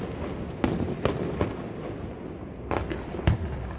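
Aerial fireworks display: about half a dozen sharp bangs from bursting shells, in two quick clusters, over a steady low rumble.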